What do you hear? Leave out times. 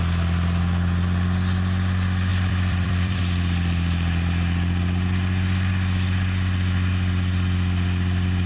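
Large John Deere tractor's diesel engine running steadily under load as it pulls an AerWay tillage tool through the field, with a hiss of ground and wind noise.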